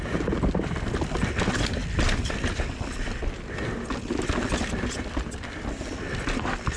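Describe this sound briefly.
Norco Sight full-suspension mountain bike descending a forest dirt trail: tyre noise on the dirt with a constant rattle and clatter of the bike's chain and frame over bumps. The wheels knock and clatter over the wooden cleats of a log ride and the planks of an elevated boardwalk.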